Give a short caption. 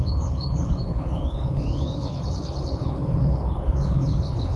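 Small birds calling in the woods.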